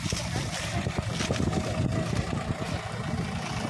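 Diesel tractor engine running steadily under load as it powers a tractor-mounted sugarcane grab loader lifting a bundle of cut cane.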